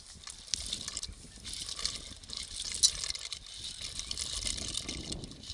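Dry penne pasta tumbling out of a bowl and dropping into a cast-iron pot of boiling water, with a steady watery bubbling and a few light clicks and splashes as the pieces land.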